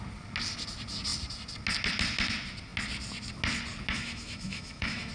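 Chalk writing on a blackboard: a string of sharp taps and short scratches at irregular intervals, bunched together around the middle, as words are chalked.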